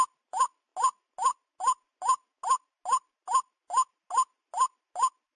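White-breasted waterhen (ruak-ruak) calling: a steady, even run of short identical notes, about two and a half a second, each sweeping upward, with dead silence between them.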